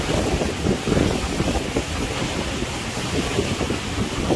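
Wind buffeting the microphone on the deck of a boat at sea: a steady rush with an uneven low rumble.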